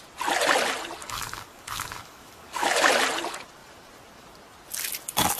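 Wet mud squelching in three short, separate squishes, then a quick run of sharp wet clicks near the end.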